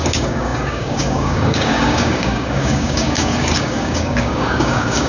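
A few light clicks and taps from a TV main circuit board being picked up and handled, over faint room background; the sharpest click is about half a second in, another comes a little past the middle.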